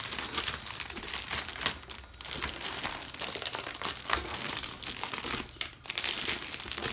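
Clear plastic film crinkling and crackling as it is peeled by hand off a wooden tray: a continuous run of small, irregular crackles.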